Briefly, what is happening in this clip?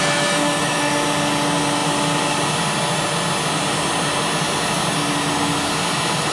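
LooftLighter electric charcoal starter running, its fan blowing hot air into lump charcoal to light it.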